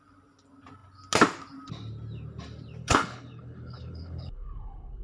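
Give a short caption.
Homemade PVC alcohol-combustion toy gun firing steel balls.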